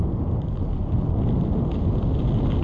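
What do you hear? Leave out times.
Wind buffeting a GoPro's microphone on a moving bicycle, a deep rumbling rush that swells and eases.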